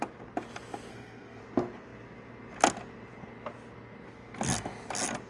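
Hand tools clicking and tapping on metal at a snowmobile's front spindle and ball joint: single light clicks about a second apart, then a quicker run of clicks near the end.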